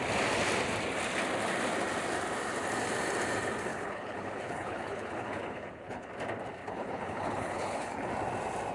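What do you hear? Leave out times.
Heavy rain pouring down in a storm that has just begun, a dense steady hiss, with gusting wind rumbling on the microphone.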